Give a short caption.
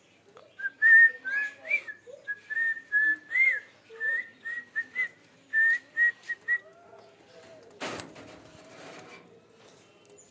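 Cockatiel whistling in phrases of short, quick notes at nearly the same pitch, many ending in a small upward flick.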